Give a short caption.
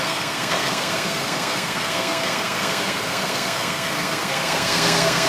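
Walk-behind concrete floor saw running steadily.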